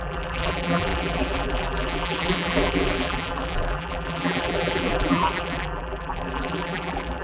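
Small waves washing in and draining back over a pebble shoreline, the surf swelling and easing every second or two.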